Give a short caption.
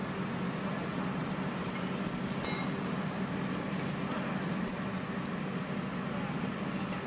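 An engine running steadily: an even low hum under a constant hiss, with a few short higher-pitched sounds on top.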